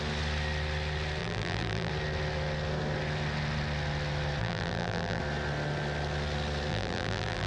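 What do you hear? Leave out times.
Paramotor engine and propeller running steadily at cruise, an even engine drone with a rush of air.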